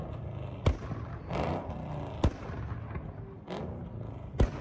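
Three loud, sharp single bangs, spaced about one and a half to two seconds apart, over a steady low rumble.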